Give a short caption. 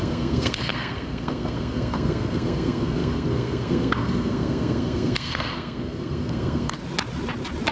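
Steady low rumble of a torpedo heater running.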